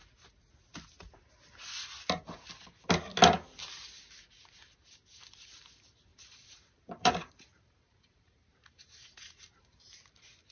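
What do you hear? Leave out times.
Thin plastic tablecloth rustling and crinkling as it is folded and handled, with occasional sharp snips of scissors cutting through the folded layers. The sounds come in short separate bursts with quiet between them.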